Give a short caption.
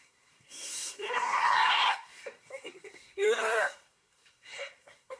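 Two young women laughing hard in several bursts.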